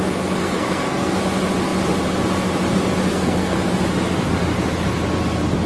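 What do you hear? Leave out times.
Boat motor running at a steady cruising speed: a constant low drone under rushing wind and water noise as the boat moves across the lake.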